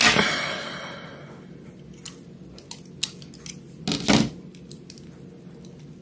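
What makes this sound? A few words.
metal parts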